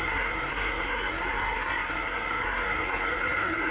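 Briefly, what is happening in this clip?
A few sharp knocks and clatters.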